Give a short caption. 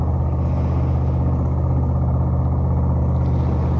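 An engine running steadily at an even pitch.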